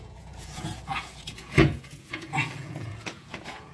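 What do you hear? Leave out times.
Irregular metal clinks and knocks from a rear differential, its custom bracket and long bolts being worked into place by hand.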